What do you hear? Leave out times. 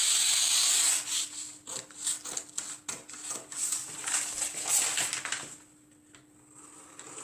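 Pattern paper rustling and crunching as it is handled and cut with scissors, in irregular bursts.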